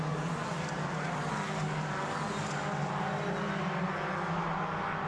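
Formula Ford racing car engines running at speed: a loud, steady engine note with no clear rise or fall.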